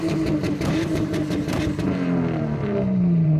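A Mk3 Toyota Supra's exhaust being revved: the engine is held high for about two seconds with a crackling rasp, then the revs fall away steadily over the last two seconds.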